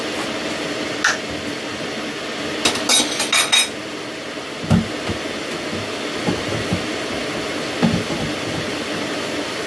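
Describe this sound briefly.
Kitchen clatter of dishes and utensils being handled at a sink.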